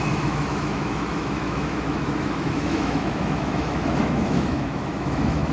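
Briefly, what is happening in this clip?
Interior running noise of an MTR M-Train metro car in motion, heard from inside the carriage: a steady rumble of wheels on the rails with a steady low hum.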